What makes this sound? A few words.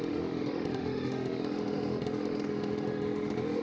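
outboard motor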